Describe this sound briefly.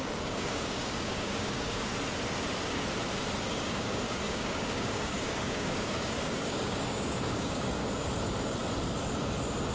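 Twin Rolls-Royce Avon turbojets of an English Electric Lightning F.6 running on the ground at high power: a loud, steady rushing roar.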